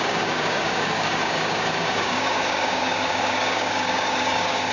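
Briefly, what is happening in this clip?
1961 Gallis 310B roof bolter running, its dust-suction blower the loudest part.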